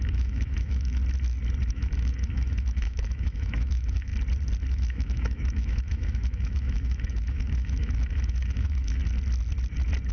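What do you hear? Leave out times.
Steady, loud wind rumble on the microphone of a camera moving at riding speed along a towpath, with scattered light clicks and rattles.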